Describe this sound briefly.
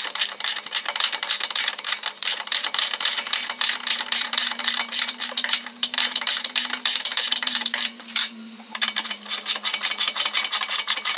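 Hand socket ratchet clicking in quick runs as a bolt is run in on a car's front subframe and control arm.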